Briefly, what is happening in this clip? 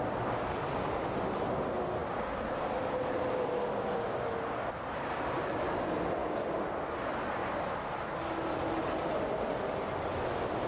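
Steady motorway traffic: articulated lorries and cars passing at speed, with continuous tyre roar and the engine tone of each passing lorry sliding down in pitch as it goes by.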